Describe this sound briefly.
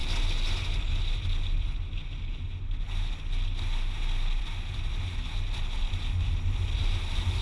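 Car driving along a road, heard from inside the cabin: a steady low rumble of engine and tyres with wind noise.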